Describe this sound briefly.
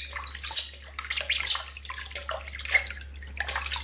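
Baby macaque crying in short, high-pitched squeals that slide in pitch, coming again and again, over water splashing and sloshing in a metal basin as it is washed.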